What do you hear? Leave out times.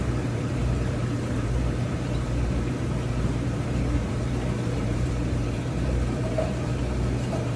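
Aquarium equipment running with a steady low electrical hum and an uneven rumble beneath it.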